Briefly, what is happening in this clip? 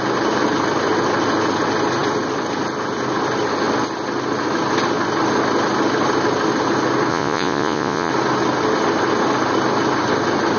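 The diesel engine of a 1971 Mercedes L508D tow truck idling steadily.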